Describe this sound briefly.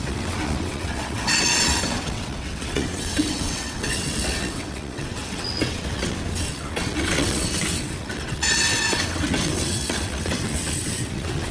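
Mixed freight train of boxcars, tank cars and open-top hoppers rolling past: a steady rumble of steel wheels on rail.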